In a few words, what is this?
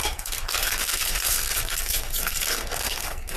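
foil wrapper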